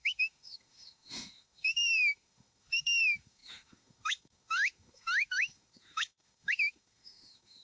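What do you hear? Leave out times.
Sheepdog handler's whistle commands to a working kelpie.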